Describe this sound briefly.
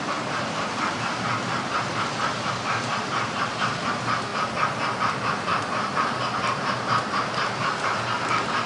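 Model trains running on a layout: a steady whirr of small electric motors with rapid clicking of wheels over the rail joints.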